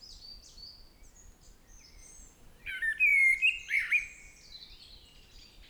Sound effects > Animals
Subject : A bird in the "Combe du moulin" Date YMD : 2025 04 18 14h10 Location : Gergueil France. Hardware : Zoom H5 stock XY capsule. Weather : Processing : Trimmed and Normalized in Audacity.